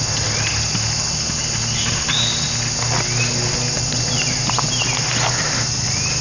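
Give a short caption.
A ridden horse's hooves striking grass: scattered, uneven hoofbeats over a steady high hiss.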